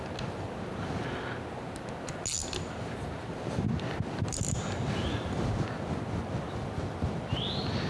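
Chuck key tightening a three-jaw chuck on a milling-machine dividing head: a few sharp metal clicks and clinks, the clearest about two and four seconds in, and a short rising squeak near the end.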